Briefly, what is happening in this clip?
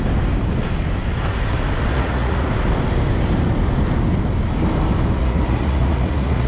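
Steady wind buffeting the microphone over the running noise of a moving motorbike and its tyres on the road.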